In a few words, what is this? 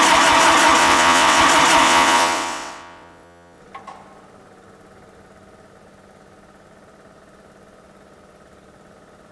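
diesel engine starter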